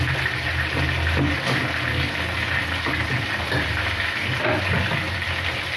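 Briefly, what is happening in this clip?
Meat sizzling in a frying pan, with a few sharp taps of a knife on a chopping board.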